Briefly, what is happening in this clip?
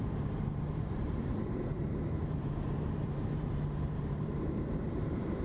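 Light single-engine airplane's piston engine and propeller droning steadily, heard inside the cabin. Its low tone shifts slightly a few times.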